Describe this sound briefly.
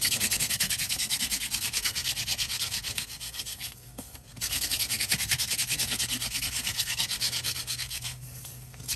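Wooden hand-drill spindle spun back and forth between the palms in a wooden hearth board to light a friction fire.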